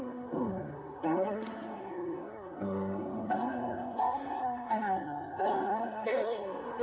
Montreal: Saint-Louis-de-Gonzague Church - Saint-Louis-de-Gonzague Church
equipment used: digital recorder, two dynamic microphones and stands
This is a recording of my wife playing the piano for our baby daughter in the church (Reverberant space with arch ceiling). I used ORTF stereo recording techniques with a distance of 140 cm from the sound source.